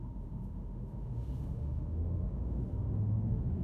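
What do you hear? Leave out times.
Car interior road and engine noise.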